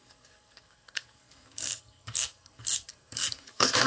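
Adhesive tape runner drawn across card stock in about five quick strokes, each a short ratcheting rasp, starting a little under two seconds in, as a sentiment panel is stuck onto a bookmark.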